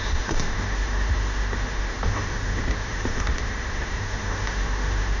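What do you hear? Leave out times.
Steady low hum and hiss of a desk microphone, with a few scattered sharp clicks of a computer mouse and keyboard.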